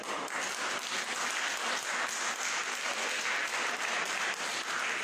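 Congregation applauding with dense clapping, which fades away near the end.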